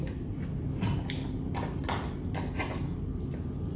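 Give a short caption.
Light, scattered clicks and taps of a spoon and crab shells being handled while steamed mud crab is picked apart and eaten, over a low steady hum.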